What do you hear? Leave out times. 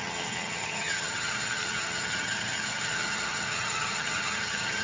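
Metal lathe running steadily with a motor and gear hum while turning a brass rod.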